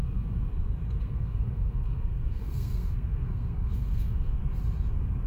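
A car's steady low rumble heard inside the cabin, with three short hisses in the second half.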